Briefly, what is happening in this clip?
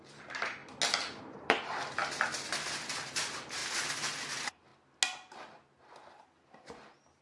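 Aluminium foil being pulled from its box and crinkled around paint roller trays, a dense, continuous crackling rustle.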